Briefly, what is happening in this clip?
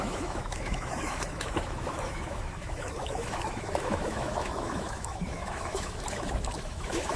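Pond water swishing and trickling around a person wading waist-deep through it.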